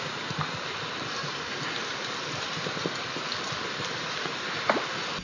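Shallow creek water flowing over a sandy bed: a steady, even hiss with a few faint ticks.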